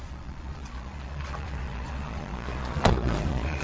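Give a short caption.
A steady low rumble.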